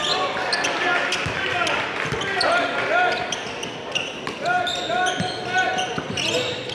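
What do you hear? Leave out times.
Live gym sound of a basketball game: indistinct voices of players and spectators calling out, with the basketball bouncing on the hardwood floor.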